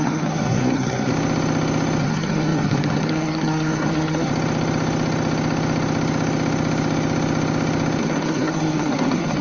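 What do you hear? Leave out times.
Front-loading washing machine spinning a load of towels, its motor and drum giving a steady hum at one constant speed with no rise or fall in pitch.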